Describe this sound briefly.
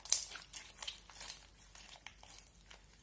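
Clear slime packed with colourful candy flakes being squeezed and folded by hand, giving a run of small crackles and pops.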